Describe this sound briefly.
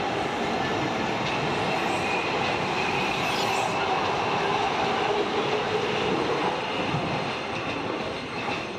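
Hankyu 7300 series seven-car electric train pulling out along the platform, passing close by with steady rail running noise.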